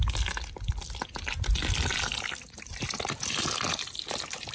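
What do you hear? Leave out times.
Bare hands digging and scooping through thick wet mud, squelching and sloshing.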